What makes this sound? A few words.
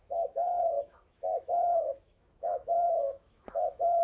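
spotted dove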